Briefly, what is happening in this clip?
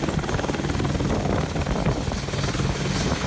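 AH-64 Apache attack helicopter landing: its rotor beats loud and fast and its twin turboshaft engines run steadily as it settles from a low hover onto the grass.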